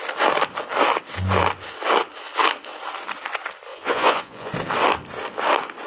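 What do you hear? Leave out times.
Close-miked crunching of a frozen buckwheat ice bar coated in matcha powder as it is bitten and chewed.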